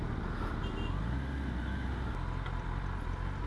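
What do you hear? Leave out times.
Kawasaki ZX-10R inline-four engine running at low revs as the motorcycle slows to a stop and creeps forward again.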